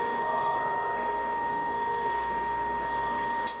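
A steady high-pitched whine in the background during a pause in speech, with a faint click near the end.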